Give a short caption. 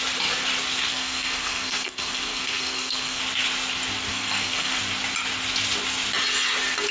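Fish-roe pakoras deep-frying in hot oil, a steady sizzle with scattered crackles, while a slotted spoon turns them and lifts them out of the pan.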